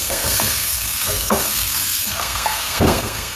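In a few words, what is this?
chopping and frying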